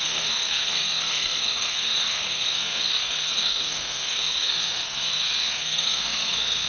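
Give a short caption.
Handheld angle grinder running against the steel edge of a meat cleaver, grinding and sharpening the blade with a steady high whine.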